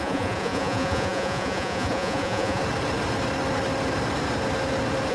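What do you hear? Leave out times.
Amtrak GE P42DC Genesis diesel locomotive running alongside, with a steady engine drone.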